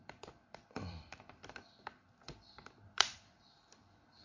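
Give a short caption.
Irregular light taps and clicks, about a dozen.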